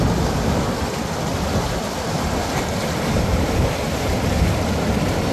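Wind buffeting the microphone: a steady rushing noise with an unsteady low rumble.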